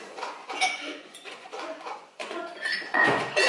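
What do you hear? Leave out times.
Dishes, pots and cutlery clattering and clinking as a kitchen is cleared up after a meal: an uneven run of knocks and clinks.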